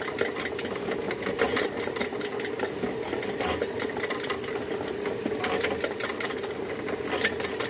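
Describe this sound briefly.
Powered drain snake running, its motor humming steadily as the coiled steel cable spins inside a plastic kitchen sink drain pipe to clear a clog.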